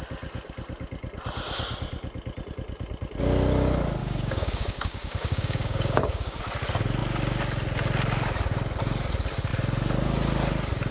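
A small motorcycle engine idles with an even, quick putter. About three seconds in, it revs up sharply as the bike pulls away, then keeps running under load with the throttle rising and falling over rough ground, with a few sharp clicks along the way.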